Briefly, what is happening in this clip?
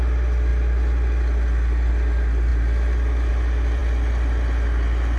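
A wheel loader's diesel engine working.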